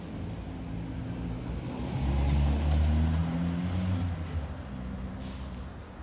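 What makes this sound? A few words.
bus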